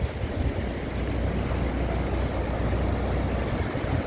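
Fast-flowing mountain river rushing over rocks: a steady, even rush of water with a low rumble underneath.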